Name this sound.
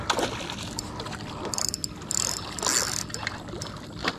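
fish splash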